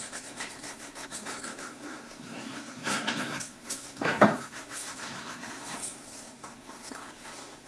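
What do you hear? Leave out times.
Wooden pencil scratching on paper in short, quick strokes as a drawn outline is gone over and darkened, faint.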